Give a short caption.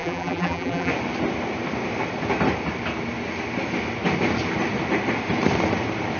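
Running noise heard from inside a JR 205 series motor car (MoHa 205-277) under way: traction motors and gearing humming over the rumble of steel wheels, with wheels clicking over rail joints.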